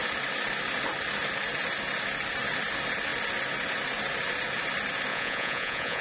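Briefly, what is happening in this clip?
Band sawmill running steadily, its blade sawing a teak plank: an even machine noise with a constant high whine.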